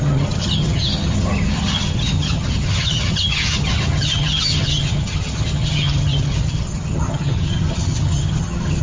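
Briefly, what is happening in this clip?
Outdoor garden ambience: small birds chirping now and then.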